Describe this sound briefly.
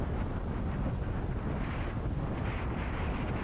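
Loud, steady wind buffeting the microphone of a camera carried by a kite landboarder riding in 10–15 knot wind.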